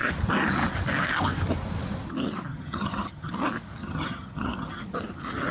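Several black Labrador puppies growling in play as they tug at a rope together.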